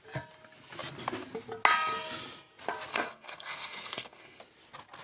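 A steel plate is set down with a sharp clang that rings briefly, followed by smaller clattering knocks.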